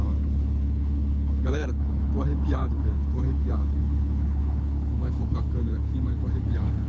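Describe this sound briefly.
Audi R8's V10 engine idling steadily with a low, even note, close by.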